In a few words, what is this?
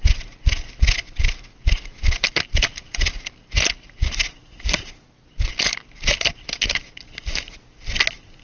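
vegetation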